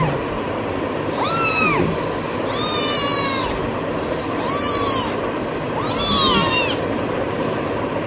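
Kitten mewing: about six short, high-pitched mews, each rising and falling, roughly every second and a half.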